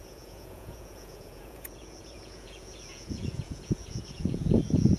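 Insects chirring steadily at a high pitch, joined about halfway by an insect's evenly repeated ticking call. From about three seconds in, irregular low rumbling gusts rise over them and become the loudest sound.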